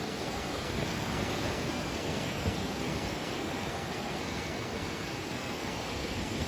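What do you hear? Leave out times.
Lake Michigan surf breaking and washing up on a sandy beach.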